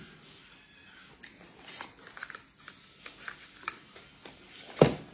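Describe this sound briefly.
Small cardboard boxes and bottles of vape liquid being handled and set down on a table: light rustling and clicking.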